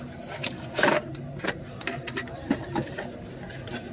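Small paperboard box being handled by hand: flaps and inner packaging scraping and rustling as the clip charger is worked out of it, with a run of irregular clicks and a louder scrape about a second in.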